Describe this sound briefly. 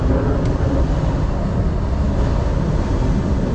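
Steady low rumble inside a lorry cab at motorway speed: engine and tyre noise.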